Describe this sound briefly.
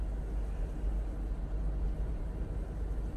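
Steady low rumble of a car driving along a road, its tyres and engine running evenly, with a few faint knocks along the way.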